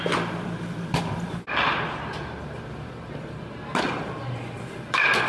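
Sharp leather smacks of baseballs popping into gloves and a catcher's mitt, four in all, the loudest just after five seconds, each echoing briefly in a large indoor practice space.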